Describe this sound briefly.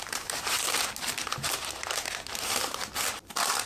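Paper wrapped around a roll cake crinkling and rustling under the hands as it is smoothed, creased and pressed along a ruler, in uneven spells of louder and softer rustles.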